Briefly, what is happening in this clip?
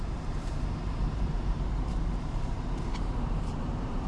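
Flatbed tow truck driving: steady engine and road rumble heard from inside the cab.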